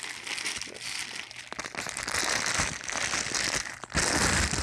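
Plastic poly mailer bag crinkling and rustling as a hand rummages inside it, with a louder, heavier rustle near the end.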